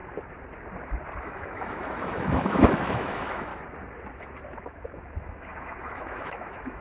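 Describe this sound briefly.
Small sea waves washing and splashing against shoreline rocks.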